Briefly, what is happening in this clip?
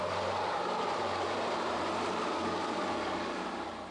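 Diesel railcar passing close by.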